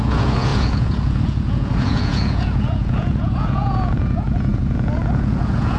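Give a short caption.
Side-by-side UTV engine running steadily under load as the machine churns through a deep mud hole.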